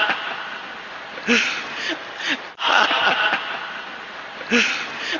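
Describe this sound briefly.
Heavy panting: loud gasping breaths and short whimpering sounds.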